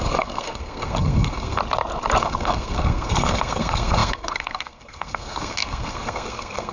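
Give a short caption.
Mountain bike ridden over a rough dirt singletrack: the bike rattles and knocks over bumps.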